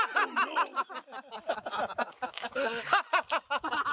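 A man laughing loudly in a long run of rapid, pitched ha-ha bursts, several a second.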